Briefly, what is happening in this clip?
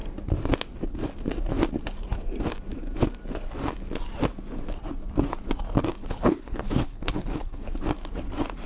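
A person biting and chewing a mouthful of shaved ice mixed with hard ice chunks: a dense, continuous run of crisp crunches.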